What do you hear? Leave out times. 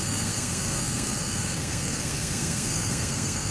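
Hot air rework station nozzle blowing a steady hiss of hot air onto a graphics card's circuit board, melting the solder to free the burnt 12V-2x6 power connector.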